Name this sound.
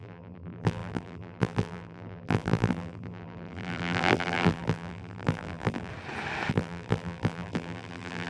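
fireworks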